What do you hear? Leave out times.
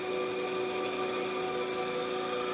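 Engine of a small rice combine harvester running steadily under load as it cuts and threshes rice, a continuous drone with a few steady tones.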